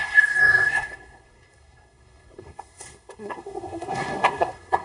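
Chickens calling from their wire coop: a short high call in the first second, then a longer pitched call about three and a half seconds in, with a few scattered clicks.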